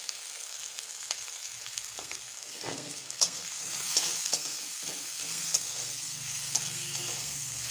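Sliced onion and potato chunks sizzling in hot oil in a karai (wok), with a spatula scraping and stirring through them from about halfway through.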